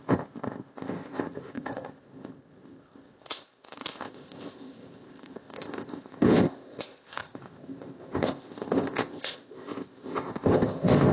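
Hand crimping tool working a blue insulated ring terminal onto a wire: scattered sharp clicks and rustling as the tool and wire are handled, with a loud click about six seconds in and a run of clicks near the end as the crimp is squeezed.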